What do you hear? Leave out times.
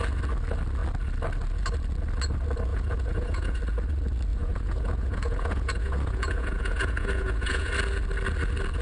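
Autocross car's engine, over 1600 cc, running hard through a race heat, heard from inside the cabin. It carries a heavy, steady low rumble, with frequent short knocks and rattles from the bodywork and the rough track.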